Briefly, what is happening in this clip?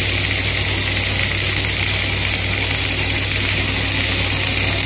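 Dual-torch automatic orbital pipeline welding machine arc-welding a pipe joint: a steady hiss from the welding arc over a low hum.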